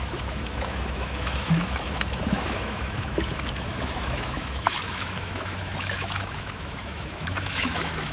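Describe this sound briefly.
Lake water lapping against the shore as a faint, steady wash, with scattered light clicks and ticks.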